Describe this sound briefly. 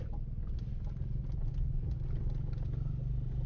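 Car engine running with road rumble, heard from inside the cabin, with a few light clicks and rattles.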